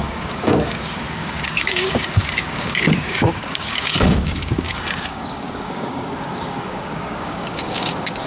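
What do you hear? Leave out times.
Handling sounds of someone getting into a car: a series of knocks and clicks with metallic jangling over a low steady background.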